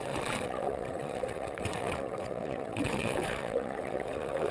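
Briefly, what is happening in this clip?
River current heard from underwater through a waterproof camera housing: a steady, muffled rushing and gurgling, dull with little treble, with scattered light knocks and clicks.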